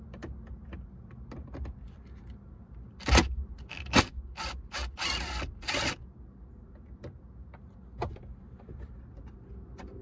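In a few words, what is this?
cordless drill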